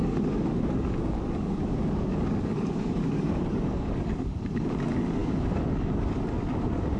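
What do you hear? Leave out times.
Longboard wheels rolling fast on asphalt, a steady low roar mixed with wind buffeting the microphone.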